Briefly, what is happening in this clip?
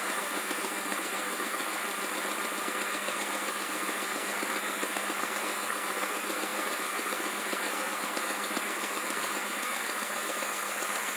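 Mantua 0-6-0 'Little Six' HO model steam locomotive running on a roller test stand: its open-frame motor and worm gear whirring steadily, with the drivers spinning on the rollers.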